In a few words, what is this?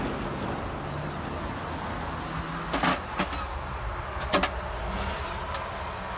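traffic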